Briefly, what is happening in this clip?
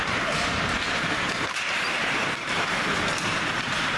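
Ice hockey play: a steady hiss of skates scraping and carving the ice, with a few sharp knocks of stick, puck or boards scattered through it.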